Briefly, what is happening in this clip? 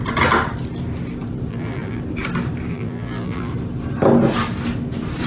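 Screwdriver scraping and prying wood chips out of the bottom of a mortise in a wooden board.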